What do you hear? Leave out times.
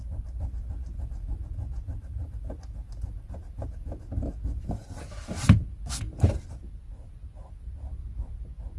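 Rubber eraser scrubbing back and forth on the page of an old paperback to lift pencil writing.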